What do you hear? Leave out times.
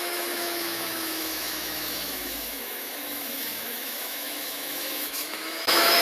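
Large electric angle grinder running steadily with a high whine.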